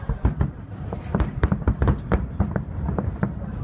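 Fireworks salute: a rapid, irregular run of sharp crackles and pops from crackling stars bursting in the sky.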